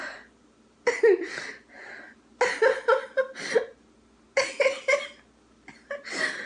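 A woman in an uncontrollable fit of laughter: about five bursts of rapid, pulsing laughter with short pauses between them.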